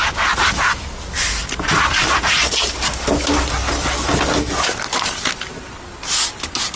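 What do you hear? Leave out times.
A cloth rag rubbing back and forth over a plastic car door handle and door trim in irregular strokes, polishing it, with short pauses between bouts.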